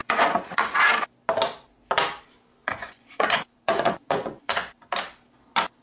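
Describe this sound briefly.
3D-printed PLA plastic parts being set down and slid across a wooden tabletop: a quick, irregular run of short clacks and scrapes.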